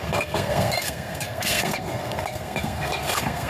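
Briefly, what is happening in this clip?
Irregular knocks and clicks of a stick stirring in a metal cooking pot over a wood fire, with the fire crackling.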